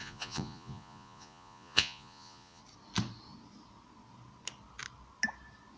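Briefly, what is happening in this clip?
Handling noise from a smartphone and a small plastic USB OTG adapter on a wooden table: scattered light clicks and taps.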